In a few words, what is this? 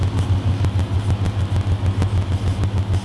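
paintbrush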